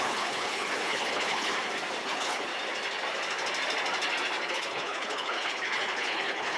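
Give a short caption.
Big Thunder Mountain Railroad mine-train roller coaster running along its track, heard from aboard: a steady, loud clatter and rumble of the wheels on the rails.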